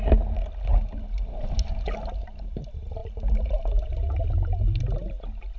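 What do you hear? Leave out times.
Underwater sound picked up by a camera in its housing.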